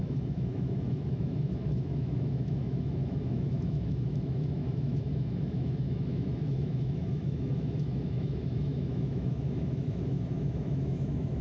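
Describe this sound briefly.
Steady cabin noise of an Embraer E-Jet airliner climbing after takeoff, heard from a window seat: a loud, even low drone of the wing-mounted turbofan engines and rushing air, unchanging throughout.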